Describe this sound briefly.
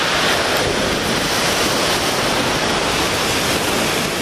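Steady rush of wind blowing across the microphone, mixed with the wash of sea surf.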